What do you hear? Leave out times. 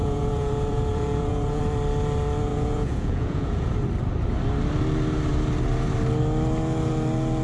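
Off-road race buggy's engine pulling hard in a flat-out run.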